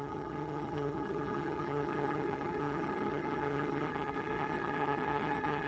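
A steady, held chord of several unchanging tones, horn- or siren-like, sounding through the whole stretch over a rough low rumble.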